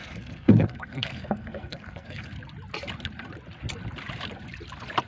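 Water lapping and slapping irregularly against a small boat's hull, with wind on the microphone and one dull thump under a second in.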